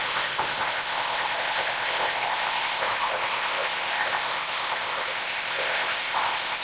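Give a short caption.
Whole chicken frying in hot oil and its own juices in a large aluminium pot.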